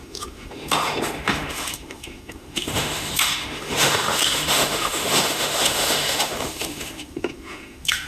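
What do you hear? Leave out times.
Close-up eating sounds of fried chicken wings: biting, chewing and wet mouth clicks, with crunching.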